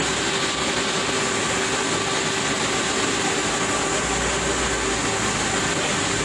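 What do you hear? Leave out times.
Nissan SR20DE 2.0-litre four-cylinder engine pulling at full throttle on a chassis dyno.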